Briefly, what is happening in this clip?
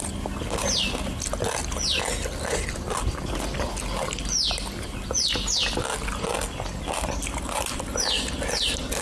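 Close-miked eating sounds: clicks and crackles as a raw rice-field crab's shell is pulled apart and chewed, with a spoon tapping the tray. Short high chirps falling in pitch repeat in the background.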